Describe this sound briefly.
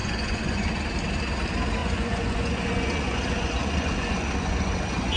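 Steady low rumble of street noise.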